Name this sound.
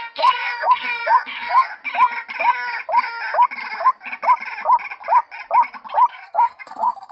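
waterhen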